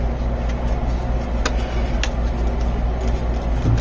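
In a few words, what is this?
foil wrapper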